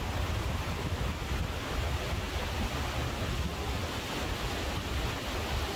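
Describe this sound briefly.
Ocean surf washing steadily, with wind buffeting the microphone.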